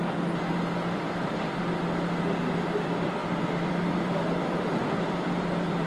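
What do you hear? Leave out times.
Steady rushing air with a constant low motor hum from a spray-painting booth's air equipment.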